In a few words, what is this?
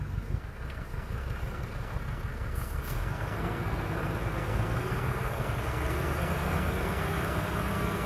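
diesel engine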